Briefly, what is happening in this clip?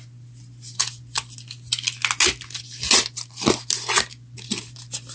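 Pokémon card blister packs being torn open by hand: the cardboard backing ripping and crinkling in short, irregular bursts with quiet gaps between.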